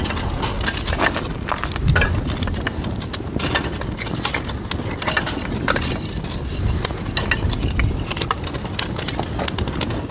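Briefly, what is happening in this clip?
Wood campfire of split kindling crackling as it catches.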